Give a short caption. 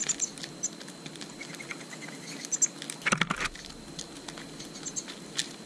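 Mourning doves and a house finch pecking seed from a plastic tray, a busy scatter of small sharp clicks, while small birds give short high chirps.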